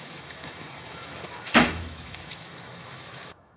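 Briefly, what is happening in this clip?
Marinated chicken pieces and small onions sizzling in sesame oil in a clay pot, a steady hiss.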